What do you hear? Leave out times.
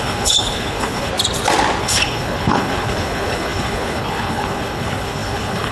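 Tennis ball being hit with a racket and bouncing on a hard court.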